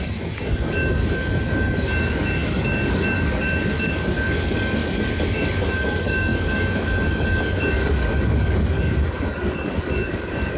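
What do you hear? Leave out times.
BNSF freight train of open-top hopper cars rolling through a grade crossing: a steady rumble and clatter of wheels on the rails. Over it, the crossing's warning bell rings without a break.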